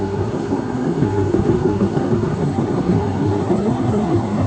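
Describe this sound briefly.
Beko front-loading washing machine running with a steady hum.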